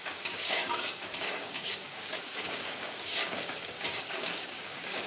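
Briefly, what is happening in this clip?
Sliced onions and green chillies sizzling in oil in a kadai (wok), with a spatula scraping and stirring them against the pan in irregular strokes.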